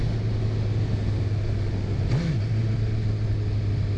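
Honda CB1000R's 998 cc inline-four running at a steady cruise on the move, under a steady rush of wind and road noise. Just over two seconds in, the engine pitch briefly rises and falls back.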